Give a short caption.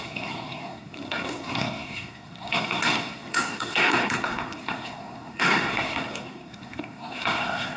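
Red plastic spoon stirring puffed rice in a glass bowl: irregular scrapes and clicks of the spoon against the bowl, with the rustle of the dry rice being turned over.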